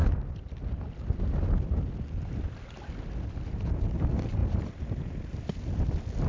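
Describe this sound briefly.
Gusty wind buffeting the microphone: a low, rumbling rush that rises and falls with each gust.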